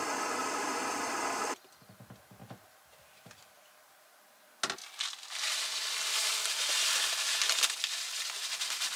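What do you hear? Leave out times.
Breakfast on a Jetboil camp stove. Water is poured into its cooking cup.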